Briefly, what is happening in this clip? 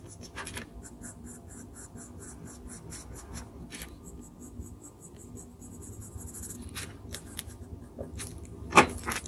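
Charcoal pencil scratching on paper in quick short strokes, with a few sharp clicks.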